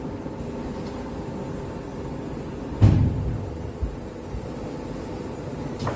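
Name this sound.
handling noise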